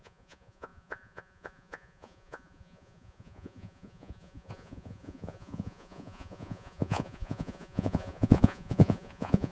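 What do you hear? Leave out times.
Hoofbeats of a loose horse trotting and cantering over sand arena footing.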